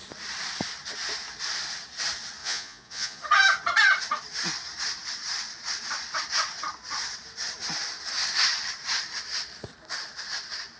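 A hand rustling and spreading dry wood-shaving sawdust bedding. A chicken's clucking call, the loudest sound, comes about three and a half seconds in.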